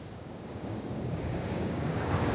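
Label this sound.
wind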